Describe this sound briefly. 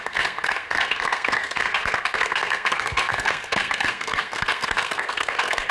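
A long, steady round of applause from a studio group clapping together.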